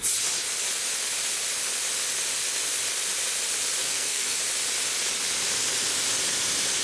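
Small antique steam boiler venting steam through a hand-opened valve on its dome, letting its pressure down. A steady, loud hiss starts suddenly just after the valve is opened.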